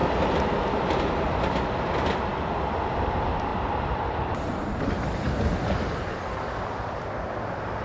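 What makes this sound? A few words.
light rail train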